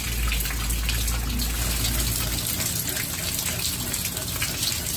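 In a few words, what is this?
leaking rainwater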